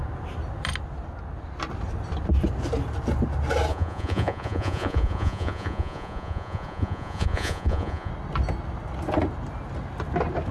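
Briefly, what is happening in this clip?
Hands working a network cable through wiring in an open boat-deck hatch under a metal foot-pedal tray: scattered irregular knocks, clicks and rustling.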